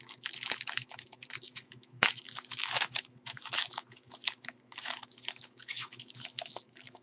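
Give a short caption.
Foil wrapper of a trading card pack crinkling and tearing as it is opened by hand, in a run of irregular rustles.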